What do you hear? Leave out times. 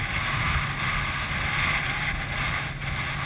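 A wakeboarder being towed across choppy lake water.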